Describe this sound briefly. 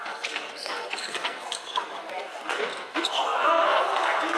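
A handball bouncing repeatedly on a wooden sports-hall floor during play, with players' voices and shouts ringing in a large hall.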